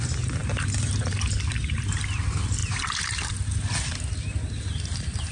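Hands squelching and sloshing through wet mud and shallow muddy water, with scattered small splashes and one brighter splash about two and a half seconds in, over a low steady rumble.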